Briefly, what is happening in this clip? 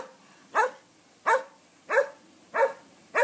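A dog barking at the spray of a pop-up lawn sprinkler.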